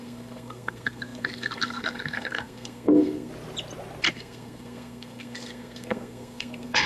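Wine poured from a bottle into a small glass for about two seconds, then a sharp knock as the bottle is set down on the table, followed by a few light clicks of glass. A burst of hissing noise comes near the end.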